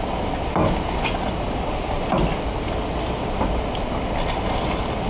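Wooden spoon knocking against the side of a stainless steel pot while stirring noodles into broth. Two sharp knocks about a second and a half apart and a fainter third, over a steady low background noise.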